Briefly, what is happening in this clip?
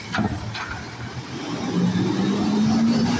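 Automated side-loader garbage truck working a pickup.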